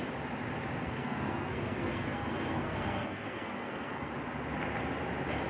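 Steady rumble of heavy city street traffic, fading in at the start.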